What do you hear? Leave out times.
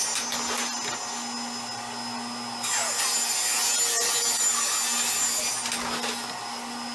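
Ridgid R4520 table saw running steadily with a shop vacuum drawing dust, ripping plywood in repeated passes.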